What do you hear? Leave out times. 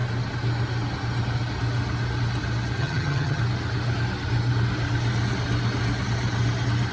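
Homemade magnet engine with a 5 kg flywheel and crankshaft running steadily, turned by a small 12 V electric motor: a continuous low mechanical hum.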